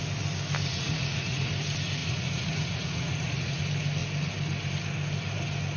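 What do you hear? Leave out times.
Spiced milk gravy sizzling in a nonstick frying pan as a wooden spatula stirs it.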